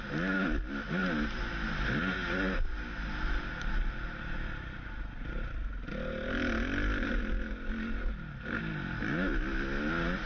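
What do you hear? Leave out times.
Motocross bike engine revving up and down hard through corners and jumps, heard up close from the bike with a low wind rumble on the microphone.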